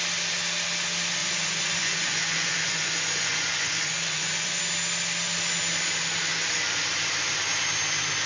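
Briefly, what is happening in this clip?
Black & Decker angle grinder with a thin cutting disc running steadily and cutting into a metal gear blank, gashing out the teeth of a worm wheel.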